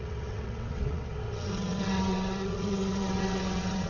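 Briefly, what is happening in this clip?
John Deere 318 skid steer's diesel engine running steadily under load.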